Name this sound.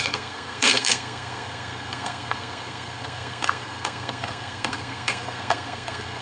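screwdriver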